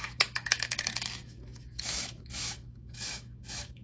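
Royal Talens Cobra odourless satin varnish spray can: a few rattling clicks from shaking the can, then short hissing bursts of spray, about two a second.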